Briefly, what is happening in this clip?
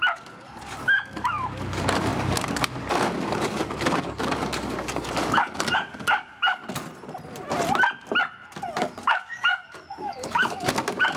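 Dutch Shepherd puppies yipping and whimpering in short, repeated high calls, with frequent knocks and rattles between them.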